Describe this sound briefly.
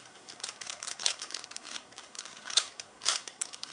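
A 5x5x5 V-Cube puzzle being turned by hand, its plastic layers clicking and clacking at an irregular pace as they rotate, with short runs of quick turns between pauses.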